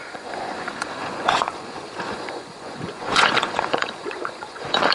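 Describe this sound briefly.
River water splashing and sloshing over a steady rush of current, with irregular sharp splashes.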